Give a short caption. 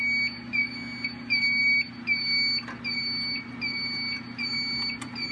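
Fire-Lite fire alarm panel's trouble sounder beeping a battery-trouble warning.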